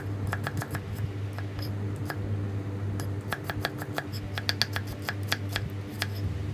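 Kitchen knife slicing shallots on a thick end-grain wooden chopping board: quick, irregular taps of the blade striking the wood, a few a second, over a steady low hum.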